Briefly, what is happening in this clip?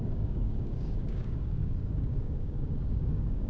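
Car driving along: a steady, loud rumble of road and wind noise heard from inside the car.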